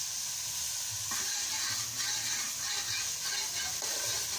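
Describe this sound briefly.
Meat and masala frying with a steady sizzle in an aluminium pot, stirred with a steel spoon that scrapes and clinks against the pot.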